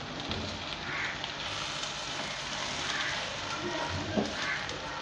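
Onions, chillies and spice powder sizzling as they fry in a non-stick pan, a steady hiss with a spatula stirring through the mix, and one short knock of the spatula against the pan about four seconds in.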